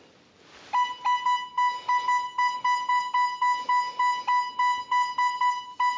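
Nokta Makro Legend metal detector sounding a high target tone, one steady pitch that swells and fades about three times a second as the coil sweeps over a small silver George V threepence, starting about half a second in. The high, repeatable tone with a target ID of 44 marks a silver coin worth digging.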